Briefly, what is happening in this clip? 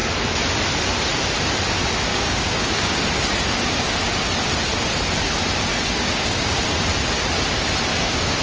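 Heavy rain pouring down steadily on paving and trees, an even hiss that holds without let-up.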